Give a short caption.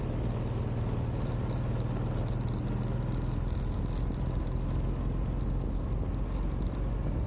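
Motorcycle engine running steadily under way, with wind and road noise on the camera's microphone.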